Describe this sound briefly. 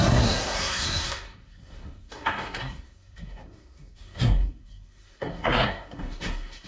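Cordless drill driving screws into a softwood timber frame.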